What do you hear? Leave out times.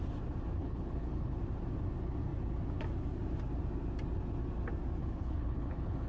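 Steady low rumble of a car's interior, with a few faint clicks from fingers tapping the dashboard touchscreen.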